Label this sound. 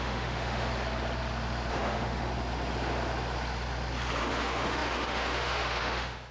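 waves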